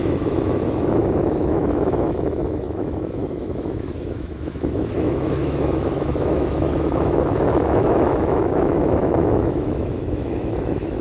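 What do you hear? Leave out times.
Wind buffeting the microphone over the steady rumble of a vehicle moving along the road at a runner's pace.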